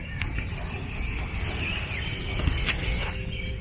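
Small birds chirping in the background, short falling chirps repeated throughout, over a low steady rumble, with a faint click about half a second in and another near the three-second mark.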